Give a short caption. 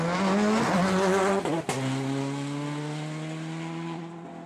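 Rally car accelerating hard away through its gears.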